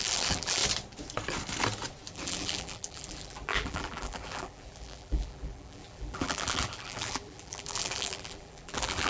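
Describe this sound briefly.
Packaging being handled: paper leaflets rustling, a fabric pouch and plastic bags crinkling, in irregular bursts with short quiet gaps.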